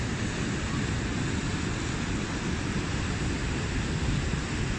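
Steady rush of whitewater from the Merced River pouring over a waterfall, an even hiss with a heavy low rumble.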